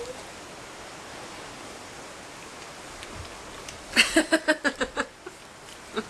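A steady background hiss, then, about four seconds in, a short burst of laughter with quick even pulses, and a few brief voice sounds near the end.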